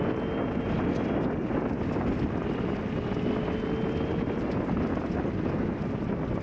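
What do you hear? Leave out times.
Wind buffeting the microphone over a vehicle's engine, driving on rain-soaked roads.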